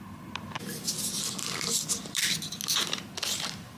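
Crinkling, crackling plastic in a string of short bursts lasting nearly three seconds, after a single click about half a second in: a plastic bottle of hojicha (roasted green tea) being handled.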